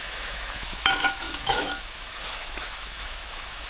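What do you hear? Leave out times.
Jackfruit seed and core stir fry sizzling in a black clay pot while a metal spoon stirs it, with a few sharper scrapes and knocks of the spoon against the pot.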